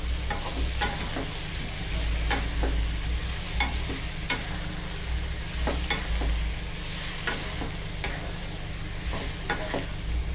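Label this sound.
stir-frying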